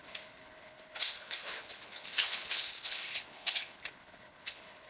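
Steel tape measure clicking and rattling against ceramic floor tile as its blade is pulled out and laid across the tiles: an irregular string of sharp clicks, the loudest about a second in and around three seconds in.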